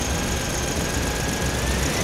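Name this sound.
truck engine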